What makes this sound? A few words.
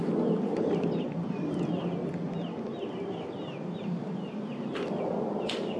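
animal chirps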